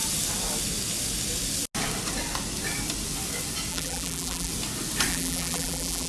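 Pork belly sizzling on a tabletop Korean barbecue grill plate, a steady frying hiss as tongs move the meat. The sound cuts out for an instant just under two seconds in, and a light click comes a little after five seconds.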